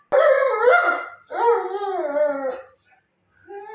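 German Shepherd dog howling: two long howls with wavering pitch, the second falling away at its end, then a shorter call near the end.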